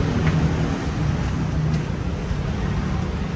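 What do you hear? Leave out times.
Steady low rumble of street noise, with a few faint sharp pops.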